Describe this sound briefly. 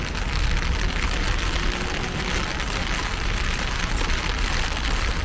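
Rainy city street ambience: a steady low rumble of traffic under the hiss of rain.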